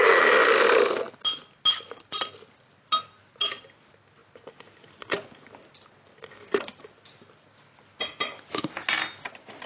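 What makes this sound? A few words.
blender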